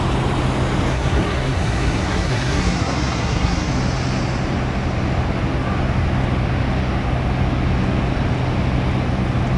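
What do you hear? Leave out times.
Steady low engine drone and outdoor rumble.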